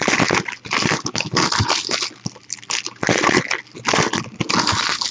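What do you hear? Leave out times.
Foil wrappers of 2015 Panini Elite Extra Edition baseball card packs being torn open and crumpled by hand, one pack after another: a continuous, irregular crinkling and tearing.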